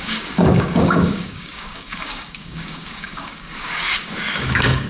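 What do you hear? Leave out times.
Hands snapping green vegetable stalks and dropping the pieces onto a steel plate: scattered small clicks.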